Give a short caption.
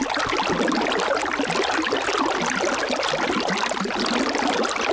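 Gentle lake waves lapping: a continuous, even patter of small splashes and trickling water with no larger breaking waves.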